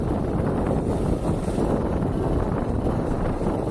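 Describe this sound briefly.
Loud, steady rush of wind buffeting the microphone, mixed with road traffic noise as motorcycles and a scooter pass close by.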